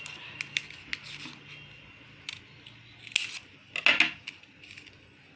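Scissors snipping through folded paper in a series of short, sharp cuts, with a louder burst of handling noise about three and a half seconds in.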